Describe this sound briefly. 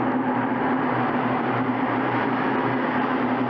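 Large hanging gong played continuously with a mallet.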